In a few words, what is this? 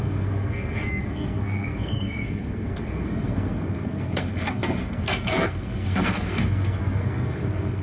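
cat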